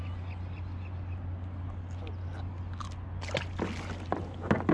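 Handling noises at the side of a kayak: a quick run of clicks and knocks with a short hissing burst, starting about three seconds in and loudest near the end, over a steady low hum.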